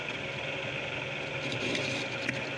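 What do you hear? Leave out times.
Harrison 13-inch lathe running with its chuck spinning.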